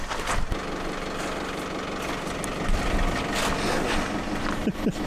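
Car engine idling steadily, with wind buffeting the microphone in the first second.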